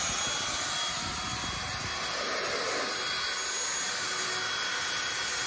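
Cordless battery-powered backpack leaf blower running steadily: a rush of air with a thin high whine.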